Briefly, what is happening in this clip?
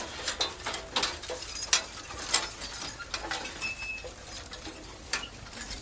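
Manure spreader at work.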